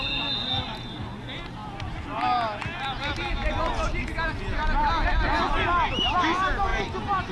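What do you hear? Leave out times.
Sideline chatter: several people talking at once in the open.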